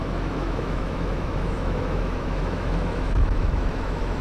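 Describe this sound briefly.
Diesel engines of JCB construction machines (telehandler, tracked excavator and backhoe loader) running, a loud, steady mechanical rumble.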